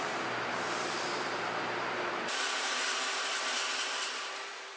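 Steady hissing shop noise with a faint low hum; about halfway in it cuts to a vertical band saw running steadily as flat steel pieces are fed to the blade, fading out near the end.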